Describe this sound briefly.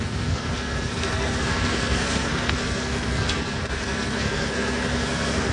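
Steady low rumble of a fire engine's engine running, under a constant hiss.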